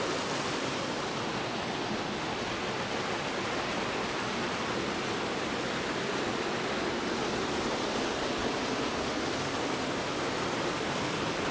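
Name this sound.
waterfall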